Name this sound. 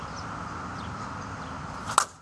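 softball bat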